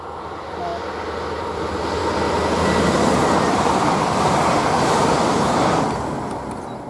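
Red double-deck electric regional train passing at speed: a steady rush of wheels on rails that swells as it nears, is loudest as the coaches go by, then fades and cuts off sharply near the end.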